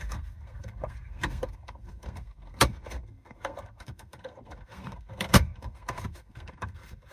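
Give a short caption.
Plastic dash trim panel being pried with a plastic wedge tool: scattered sharp plastic clicks and knocks, four of them louder, as the trim resists coming out of its spring clips.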